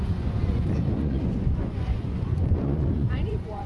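Wind buffeting the camcorder microphone: a loud, ragged low rumble, with faint voices near the end.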